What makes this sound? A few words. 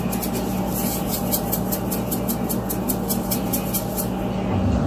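salt shaker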